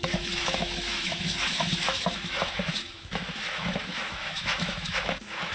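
Wooden paddle stirring popcorn kernels in hot oil in a large steel kettle corn pot, the kernels rattling and the paddle clacking and scraping against the metal in irregular strokes, over a steady hiss. The kernels are still heating and not yet popping.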